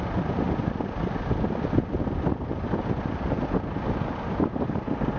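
Wind buffeting an outdoor microphone: an uneven low rumble with no clear tone.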